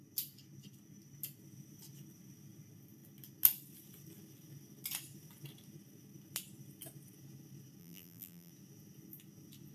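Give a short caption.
Scattered small clicks, snips and rustles of hands unwrapping a disc of palm sugar and working scissors on its wrapping.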